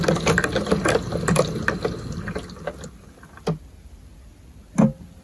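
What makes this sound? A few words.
toy washing machine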